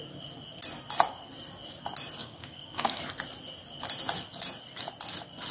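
Hand rubbing masala paste into raw kingfish slices on a plate: irregular small clicks, knocks and scrapes of fingers and fish against the plate.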